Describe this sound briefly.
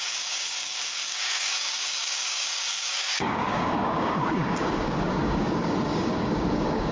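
An angle grinder with a sanding disc grinds a steel sword blade cut from a motorcycle disc brake rotor, a steady high grinding hiss.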